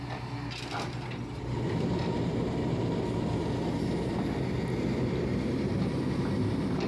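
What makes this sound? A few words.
excavator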